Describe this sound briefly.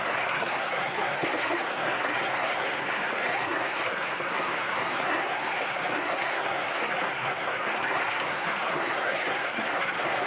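Shallow rocky stream flowing, a steady, unbroken sound of running water.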